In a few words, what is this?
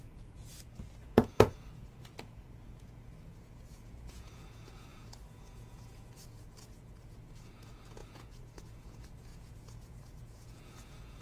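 trading cards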